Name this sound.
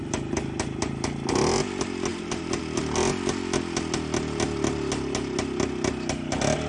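motorcycle engine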